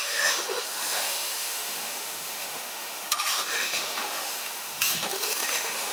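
A slotted steel ladle stirring in a kazan of boiling water with celery leaves blanching in it, over a steady hiss of the boiling water. The ladle knocks against the pot at the start, about three seconds in and again about five seconds in.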